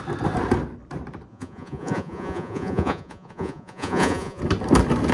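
Tape being picked at and peeled off plastic packaging, with irregular scratching, crinkling and small clicks of the packaging being handled. It gets busier and louder over the last couple of seconds.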